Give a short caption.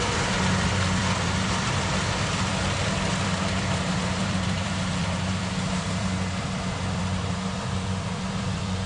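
Engine of rice-harvesting farm machinery running steadily, a strong low hum under mechanical rattle.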